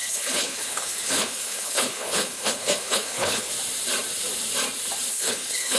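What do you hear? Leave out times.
LNER A4 Pacific steam locomotive, a three-cylinder engine, standing with a steady hiss of steam and a thin high tone.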